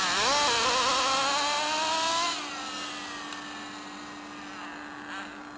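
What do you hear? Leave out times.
Small nitro RC car engine running on petrol, its pitch rising and falling as it revs up and down.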